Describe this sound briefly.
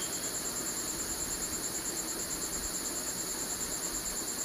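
A cricket chirping: a faint, steady, high-pitched pulsing trill.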